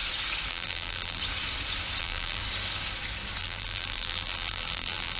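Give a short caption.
Tempura-battered fruit deep-frying in a pot of hot oil: a steady sizzle.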